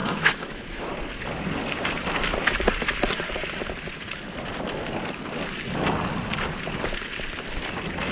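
Mountain bike riding down a dry, rocky dirt trail: tyres rolling and crunching over loose dirt and stones, with frequent small knocks and rattles from the bike as it bounces over rocks.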